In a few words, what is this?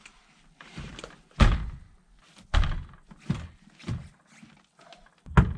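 hammering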